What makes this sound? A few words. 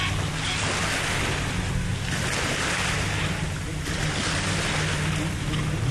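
waves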